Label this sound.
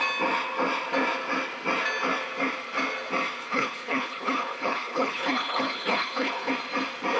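model train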